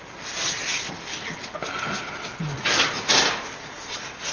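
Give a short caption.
Gloved hands working a new ribbed serpentine belt around the engine's pulleys: faint, irregular clicks, rubs and rustles.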